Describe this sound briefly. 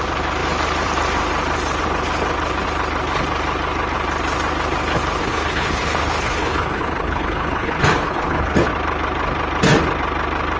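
Small motor of a homemade model tractor running steadily with a constant whine and low hum as it drags a tined cultivator through sand.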